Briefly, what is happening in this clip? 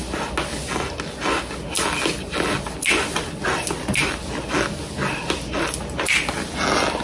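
A mouthful of cornstarch chewed close to the microphone: steady soft chewing with sharp crunches scattered through.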